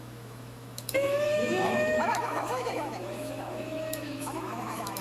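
A woman's voice, faint and unhappy, heard in the played tsunami footage from about a second in until near the end, over a steady low electrical hum.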